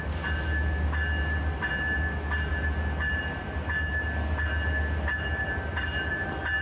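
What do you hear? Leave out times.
Two Amtrak ALC-42 Charger diesel-electric locomotives, each with a 16-cylinder Cummins QSK95 engine, pulling out and passing close by with a deep, steady engine rumble.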